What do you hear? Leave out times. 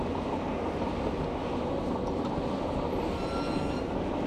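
Shantui crawler bulldozer's diesel engine working under load while its steel tracks clank and grind, pushing a pile of rock and dirt.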